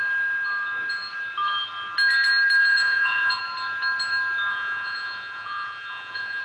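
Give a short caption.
Wind chimes ringing.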